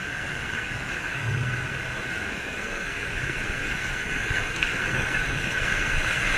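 Rushing river water around a whitewater kayak, a steady hiss that grows louder as the boat nears a rapid, with a few faint paddle strokes.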